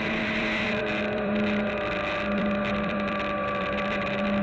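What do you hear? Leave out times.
Sport motorcycle's engine running hard on track, heard from an onboard camera: loud and continuous, its pitch rising and falling as the bike accelerates and slows through corners.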